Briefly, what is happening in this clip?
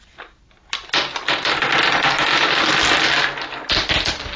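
Whole walnuts dropping onto a wooden workbench, clattering and knocking in a long rapid run of hard clicks.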